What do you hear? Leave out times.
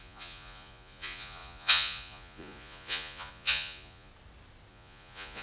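Homemade hand-cranked metal-rolling machine bending a steel bar into a ring: scattered metallic clicks and ticks as the handwheel turns and the bar feeds through the rollers.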